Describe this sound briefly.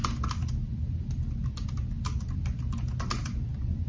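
Bluetooth keyboard keys being typed in several quick bursts of clicks with short pauses between them, over a steady low hum.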